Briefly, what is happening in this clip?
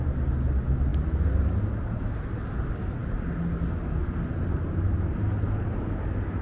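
City street ambience.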